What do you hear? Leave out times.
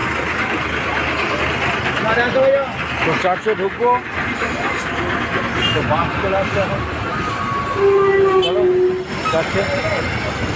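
Busy street traffic: motorbikes and other vehicles running close by, with people talking in the crowd.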